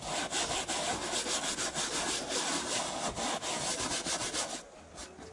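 Stiff bristle brush scrubbing a car seat's fabric insert wet with foaming upholstery cleaner, in quick back-and-forth strokes. The scrubbing stops briefly about four and a half seconds in, then starts again.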